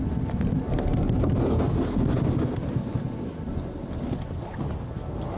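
Wind buffeting the microphone: a loud, low rumble that rises and falls in gusts.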